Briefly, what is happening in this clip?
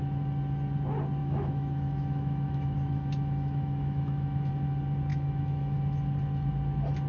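Steady cabin hum of an Airbus A319-132 airliner on the ground, several fixed tones over a low drone.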